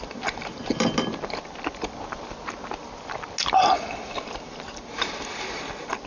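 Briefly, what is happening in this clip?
Close-miked mouth sounds of a person eating tteokbokki.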